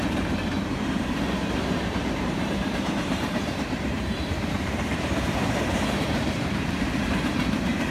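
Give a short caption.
Freight cars of a long mixed freight train, covered hoppers and tank cars, rolling past close by: a steady rumble of steel wheels on rail with clickety-clack over the rail joints and a few sharp clanks.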